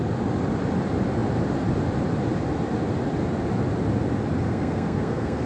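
Heavy storm-driven surf breaking offshore and washing up a sandy beach: a steady rushing roar with no letup.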